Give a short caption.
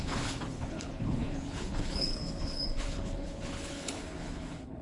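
Switch MetroCity electric bus heard from inside the cabin as it slows.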